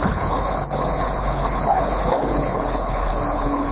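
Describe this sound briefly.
Side-loader garbage truck's diesel engine running, with its hydraulic lifting arm working: a steady mechanical drone with a few scattered clanks and knocks as bins are picked up and emptied.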